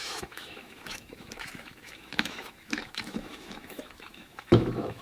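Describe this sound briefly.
Close-miked chewing and crunching of crispy fried food.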